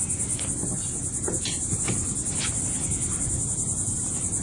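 Insects buzzing with a high, fast, even pulse. Over it come about six light clicks and knocks in the first three seconds, from hardware being handled at the boardwalk post.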